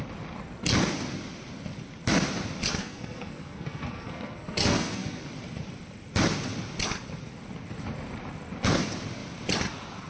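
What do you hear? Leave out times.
A fireworks cake firing a long volley of aerial shots.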